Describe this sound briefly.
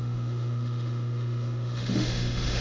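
Sewing machine darning worn jeans.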